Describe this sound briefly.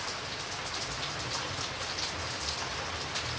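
Steady rain falling.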